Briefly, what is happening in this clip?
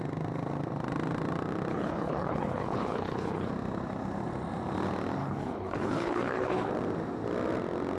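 A procession of motorcycles and quad bikes riding slowly past, their engines running in a continuous overlapping drone.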